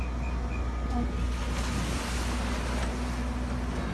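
Amphicar 770 entering the lake: its engine runs steadily while a rush of splashing water builds about one and a half seconds in, peaks, and eases off after about three seconds as the car settles into the water.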